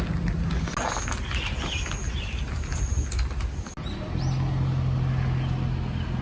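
Outdoor street ambience: a steady low rumble with scattered light clicks and a few faint bird chirps. After a cut about three and a half seconds in, a steady low vehicle hum.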